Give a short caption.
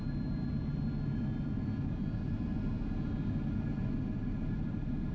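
Steady cabin noise inside a Boeing 767-400ER: a heavy low rush of airflow and engine drone with several steady engine tones above it, and faint high tones that slowly drift in pitch.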